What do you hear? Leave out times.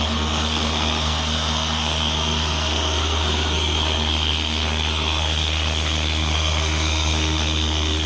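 Griot's Garage G9 random orbital polisher running at speed 4 with a 5-inch backing plate and foam pad, working polish across a painted panel: a steady hum with a high whine.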